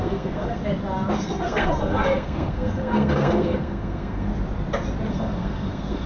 Woman talking in kitchen - Yamas
Woman working in a kitchen
16 November 2012, 21:04